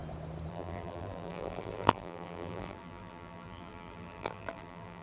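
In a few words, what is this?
frying pan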